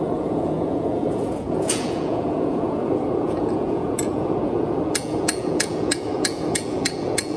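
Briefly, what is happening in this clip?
Hammer striking red-hot steel on an anvil: a couple of single knocks.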